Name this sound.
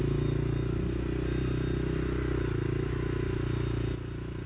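motorcycle engine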